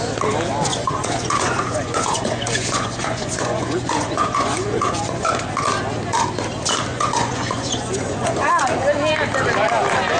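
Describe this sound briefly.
Background chatter of players and spectators.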